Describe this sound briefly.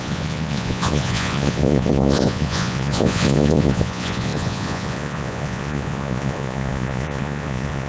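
A boat's engine hums steadily under wind and water noise.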